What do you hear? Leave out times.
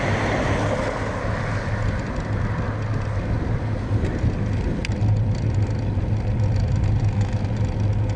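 Wind rushing over the microphone of a road bicycle being ridden, with tyre hiss on a wet road.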